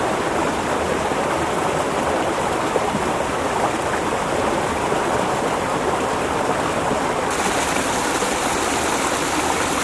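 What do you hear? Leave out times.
Steady rush of running water feeding a garden pond.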